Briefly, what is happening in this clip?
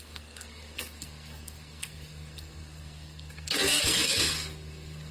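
Keys rattling.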